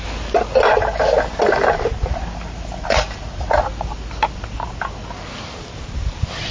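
Stainless steel camping pot, lid and cup being handled: a cluster of clinks and clatter about half a second in, then a few separate light metal clinks.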